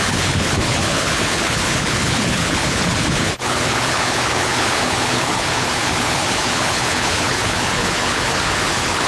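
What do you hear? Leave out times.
Steady rushing of water gushing from a burst water main, spraying up as a jet and pouring down a bank into a canal.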